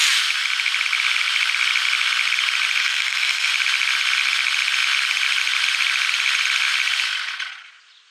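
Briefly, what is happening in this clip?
O.S. 25FX two-stroke glow (nitro) engine turning a 9x6 propeller, running at high revs, its pitch sagging and climbing back a few times as the throttle is eased and reopened.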